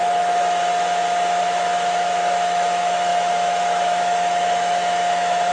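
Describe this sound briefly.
Handheld electric hair dryer running steadily.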